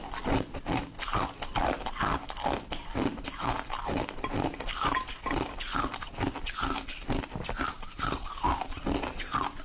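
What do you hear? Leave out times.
Ice being bitten and chewed: a rapid, continuous string of sharp cracks and crunches.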